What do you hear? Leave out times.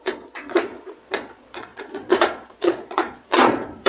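Control console of a Whirlpool top-load washer being lowered and fitted shut onto the cabinet: a string of irregular knocks and clicks.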